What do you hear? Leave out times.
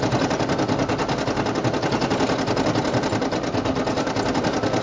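Brother PE800 embroidery machine starting back up and stitching.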